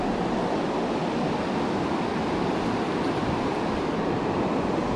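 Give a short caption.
Steady rush of a clear river's flowing water running over stones.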